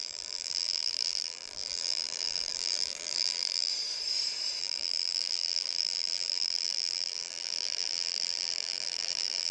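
Air-acetylene hand torch (straight acetylene, no oxygen) burning with a loud, steady hiss, its flame heating a 3/4-inch hot-rolled steel round bar for bending. The hiss dips briefly a couple of times, about one and a half and three seconds in.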